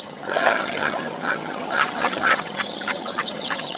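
Waterfowl and smaller birds calling together on a lake: many short, overlapping calls with a few high, thin whistles, fading in at the start.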